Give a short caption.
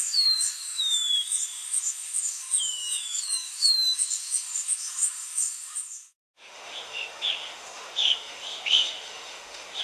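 Three stretches of wild nature sound joined by abrupt cuts. First a steady, loud insect drone with chirps.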